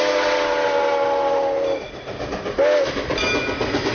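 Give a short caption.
Diesel locomotive chime air horns sounding a series of blasts, long and short, with the horn's pitch dropping as one train passes. Rolling train noise runs between the blasts.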